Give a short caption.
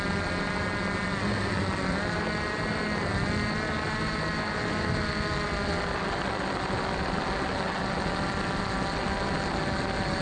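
DJI F550 hexacopter's six brushless motors and propellers whirring in flight, heard up close from a camera on the frame.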